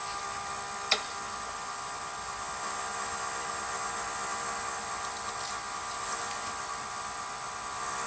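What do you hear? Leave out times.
A couple of sharp clicks.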